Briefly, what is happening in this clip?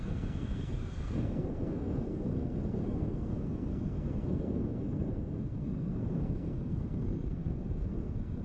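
Zero FX electric motorcycle accelerating hard.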